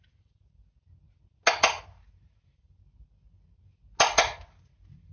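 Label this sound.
makeup brush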